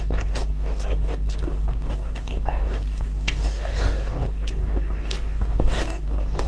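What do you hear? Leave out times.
Close-miked eating of snail curry: steady chewing and biting with many short clicks and crunches.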